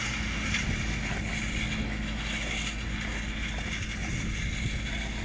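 Grapevine pruning machine running steadily with a constant low hum as it drives along the row, lifting the trellis wires and stripping off the pruned canes.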